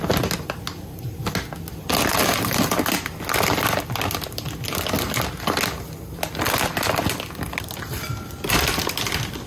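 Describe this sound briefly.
A plastic salad-kit bag crinkling in short, irregular bursts as it is handled.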